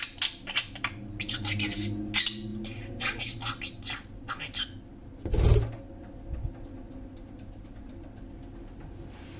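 Budgerigar chattering in rapid, sharp chirps for about five seconds, then a loud thump about halfway through as the bird jumps down, followed by a few faint light taps.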